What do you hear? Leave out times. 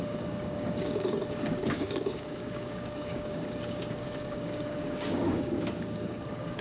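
Spencer Carter pot hauler running with a steady whine as it winches in the rope of a string of crab and lobster pots, with a few knocks as a pot comes aboard.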